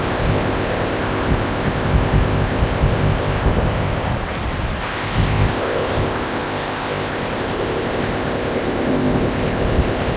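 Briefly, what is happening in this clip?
Steady rush of river current and rapids, with wind buffeting the microphone as a low rumble.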